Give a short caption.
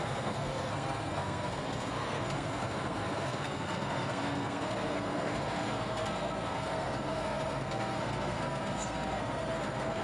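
Steady cab noise of a TCDD DE 33000-class diesel-electric locomotive under way: engine running and wheels rolling on the rails.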